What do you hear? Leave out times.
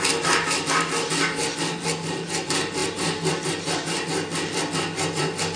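Round chainsaw file rasping back and forth in quick, steady strokes inside the hole of a DK1 Death Klutch gopher trap's metal trigger, sharpening the inside of the hole.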